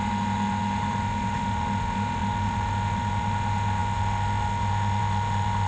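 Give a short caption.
An old belt-driven metal lathe switched on.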